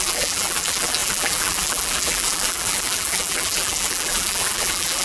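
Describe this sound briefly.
Steady rain falling, with many small drops ticking as they land.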